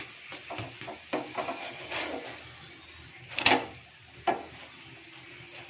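Wooden spatula pressing and scraping a stuffed potato paratha against a frying pan, making light knocks and scrapes. Two louder strokes come a little under three and a half seconds in and about half a second later.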